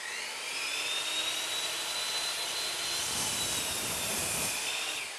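Skil miter saw's motor starting with a rising whine and holding at full speed. About three seconds in, the blade crosscuts a wooden board, adding a rougher cutting noise for a couple of seconds. Near the end the trigger is released and the motor winds down.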